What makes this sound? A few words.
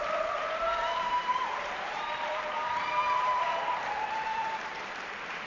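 audience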